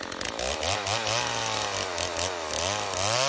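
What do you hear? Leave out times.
Stihl MS 290 two-stroke chainsaw idling.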